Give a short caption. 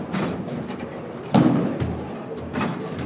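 Basketballs thudding against the backboard, rim and net of a Hoop Fever arcade basketball machine during rapid shooting, over a steady arcade din.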